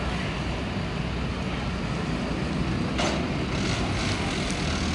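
Steady low outdoor rumble, with brief hissing gusts a little past two and a half seconds in and again about a second later.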